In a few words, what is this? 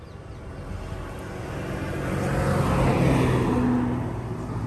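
knife chopping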